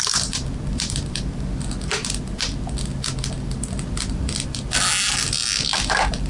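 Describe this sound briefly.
Protective plastic film being peeled slowly off a PC case's glass side panel, crackling with scattered small clicks.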